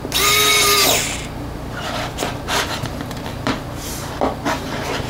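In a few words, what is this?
screwdriver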